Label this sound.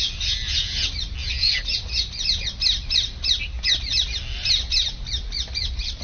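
birds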